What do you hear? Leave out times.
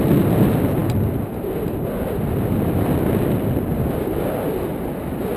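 Wind noise on the camera microphone of a paraglider in flight.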